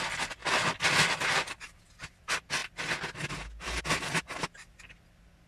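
A hand rummaging through a plastic tub of loose Lego bricks: the plastic pieces clatter and scrape against each other and the tub in several bursts, stopping about a second before the end.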